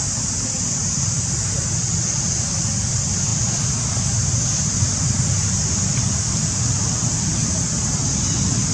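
Steady wind rumble buffeting the microphone, with a constant high-pitched hiss above it.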